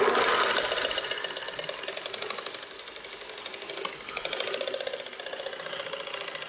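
Electric stand mixer with twin beaters running, beating a block of cream cheese in a stainless steel bowl: a steady motor whir with a fast, even rattle. It switches on at the start and is a little louder for the first second or so as the block breaks up.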